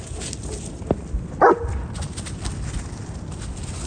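A dog gives one short, loud bark about one and a half seconds in, over the rustle of paws in dry leaf litter.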